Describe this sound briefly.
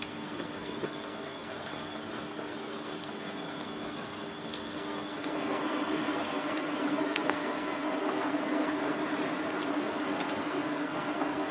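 Curry roux factory machinery running steadily with a low hum and a liquid-like churn.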